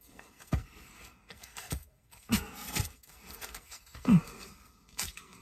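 Footsteps and scuffing on a rocky cave floor as a person squeezes along a narrow passage, with several sharp knocks of gear against rock and a short grunt of effort about four seconds in.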